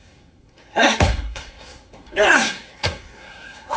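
A rubber slam ball thrown down onto a padded gym mat, landing with one heavy thud about a second in, with a grunt from the thrower at the moment of the throw. A breathy exhaled groan falling in pitch follows, then a short one near the end.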